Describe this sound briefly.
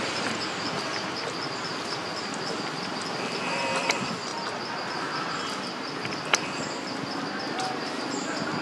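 Insects trilling: a steady high note pulsing rapidly without a break, over an even outdoor hiss. A few sharp clicks and light rustles of dry leaves and plastic come through as a baby monkey handles the leaf litter and a bowl.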